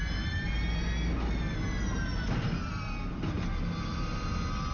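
Electric race car's drivetrain whining, heard from inside the cockpit: a high multi-pitched whine that rises as the car accelerates, falls as it slows about halfway through, and climbs again near the end, over steady tyre and road rumble.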